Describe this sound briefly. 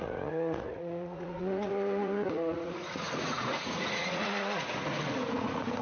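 Rally cars passing one after another at full speed, among them a Ford Fiesta R5 and a Hyundai i20 R5: engines revving hard, with the pitch rising and dropping through gear changes and lifts. The sound jumps abruptly from one car to the next several times.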